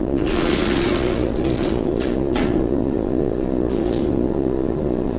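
Masking tape and stencil being peeled off a painted fridge body, with a few short tearing rips and rustles over a steady low hum.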